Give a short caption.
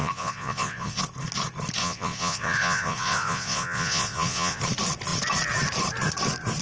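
Stone muller grinding wet spice paste on a flat sil-batta grinding stone.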